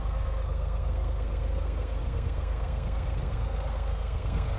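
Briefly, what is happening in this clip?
1978 Ford County 4600 Four tractor's 3.3-litre three-cylinder diesel engine running steadily under load, pulling a two-furrow mounted plough, with a few short knocks.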